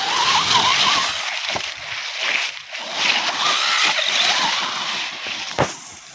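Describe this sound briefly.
ZD Racing ZMT10 electric RC monster truck driving on grass: a motor whine that rises and falls with the throttle over tyre and drivetrain noise.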